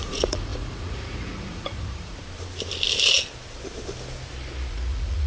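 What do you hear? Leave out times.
Hand-lampworked glass pieces tumbling and falling inside a kaleidoscope's object chamber as it is turned. Several brief clusters of light clinking and rattling.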